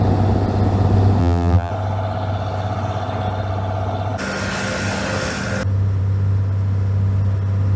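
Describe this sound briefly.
Fishing boat's engine running steadily with a low hum, its tone and level changing abruptly several times.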